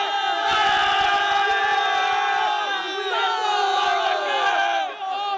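A group of young men yelling and cheering together in victory celebration, many overlapping held shouts sliding down in pitch, fading out near the end.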